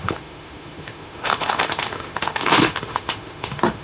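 Plastic foil blind-bag packaging crinkling faintly as it is handled, after a second or so of near quiet, with a louder rustle a little under three seconds in and a short sharp crinkle near the end.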